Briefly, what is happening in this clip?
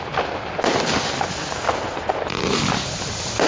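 238-shot compound consumer fireworks cake (1.4G) firing: a rapid string of sharp cracks and bangs from shots launching and bursting.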